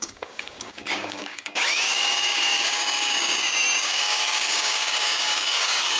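Rotary hammer drill widening a pilot hole through a wall with a 12 mm bit, in rotation-only mode with no hammer action. A few light knocks come as the bit is set in the hole. About one and a half seconds in, the motor spins up quickly to a steady whine, runs evenly, and winds down with falling pitch near the end.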